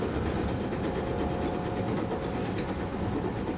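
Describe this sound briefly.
Running noise heard inside a JR West 221 series electric train car at speed: steady wheel and rail rumble with clickety-clack, and the thump of a flat spot on a wheel.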